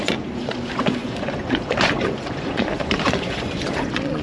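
Wind and water noise around a fishing boat, broken by several sharp knocks and clicks, the strongest near the start and about two and three seconds in, over a faint steady low hum.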